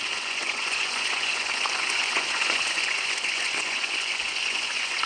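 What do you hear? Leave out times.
Chicken pieces deep-frying in hot oil: a steady, dense sizzle and crackle of bubbling oil.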